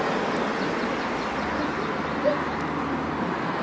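Steady outdoor street noise from distant road traffic, with a short bird call about two and a half seconds in.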